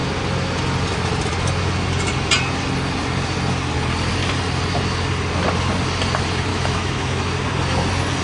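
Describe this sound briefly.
Diesel engines of a Caterpillar 336E excavator and a Volvo A25C articulated dump truck running steadily as the excavator digs earth and loads the truck. A few sharp knocks and clanks of the bucket and dumped soil stand out.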